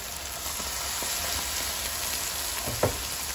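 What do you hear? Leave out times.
Seasoned chicken breast fillets sizzling in a little hot oil in a skillet.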